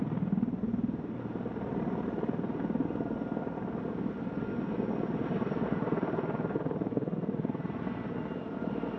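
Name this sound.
helicopter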